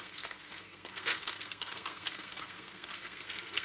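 Baking-paper strips crinkling as they are handled over a small pan of hot oil, with the oil crackling irregularly around frying choux-pastry rings. The crackles come thickest about a second in.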